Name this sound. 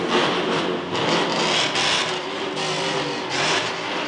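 car engine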